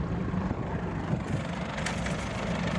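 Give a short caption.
Vintage tractor engines running under load while pulling ploughs, heard close up in a string of short clips that cut abruptly from one to the next.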